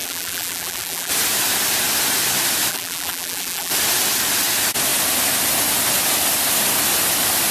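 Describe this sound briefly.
Steady, loud rush of water, an even hiss with no clear rhythm.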